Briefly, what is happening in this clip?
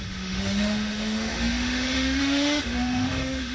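BMW S1000RR's inline-four engine pulling hard at speed.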